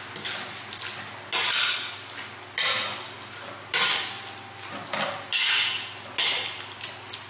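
Metal spatula scraping and knocking against an aluminium wok as pieces of fish in a thick paste are stirred and turned, one stroke every second or so.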